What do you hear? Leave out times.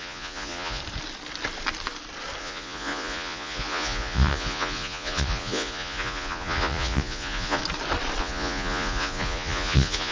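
Mountain bike riding down a dirt singletrack: tyres crunching over dirt, with many small rattles and clicks from the bike over bumps.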